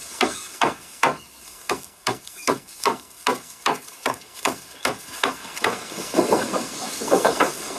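Evenly spaced sharp knocks on wood, about two and a half a second, each with a short ring. In the last two seconds they give way to a softer, denser jumble of knocking.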